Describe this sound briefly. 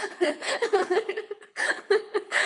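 A short high-pitched scream.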